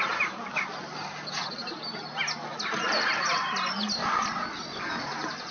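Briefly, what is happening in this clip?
Wild birds singing and calling in a chorus, with rapid high chirps and trills going on throughout, over a faint steady low hum.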